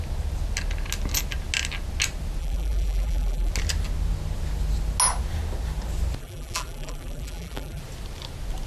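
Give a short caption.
Hand tools and plastic motorcycle switch housings and levers being handled and unbolted: scattered small clicks and taps.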